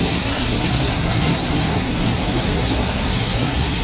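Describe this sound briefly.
Steady rushing noise with a heavy low rumble, with no distinct events: wind buffeting the phone's microphone over dockyard ambience.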